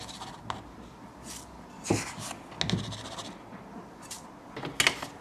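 A coffee scoop digging into ground coffee in a canister and tipping the grounds into a paper filter: a series of short, soft scrapes and rustles.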